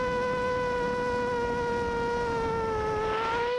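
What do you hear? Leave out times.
Quadcopter motors and propellers buzzing in flight: a steady high whine that wavers up and down in pitch with throttle changes, dropping away briefly a few times as the throttle is cut.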